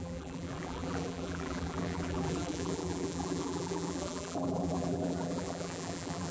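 Bellagio fountain water jets firing up out of the lake and spray falling back, a dense rushing hiss like heavy rain that builds as the jets climb, with a sudden louder blast about four seconds in.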